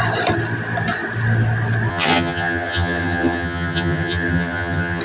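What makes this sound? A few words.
background noise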